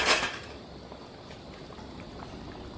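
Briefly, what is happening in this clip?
Metal spatula scraping and clinking against a large iron wok as simmering curry is stirred, in irregular strokes over a steady bubbling hiss.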